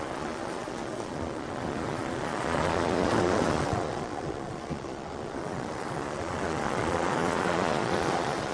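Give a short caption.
Ocean surf.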